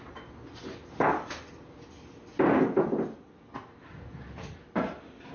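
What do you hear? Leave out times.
Kitchen cabinet doors and dishes knocking and clattering in several separate bangs as a bowl is fetched from a cupboard.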